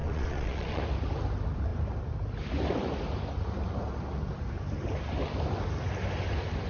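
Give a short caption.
Small waves washing up onto a sandy beach in several surges.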